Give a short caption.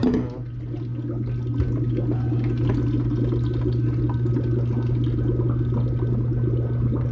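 Antifreeze draining from a loosened fitting on a water-heater loop and splashing into a plastic bucket, over a steady low hum.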